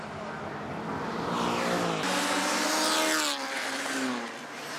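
Race car engine revving hard, its pitch climbing, dropping abruptly about two seconds in, then rising and falling away again.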